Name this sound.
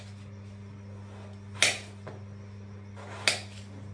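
steel plate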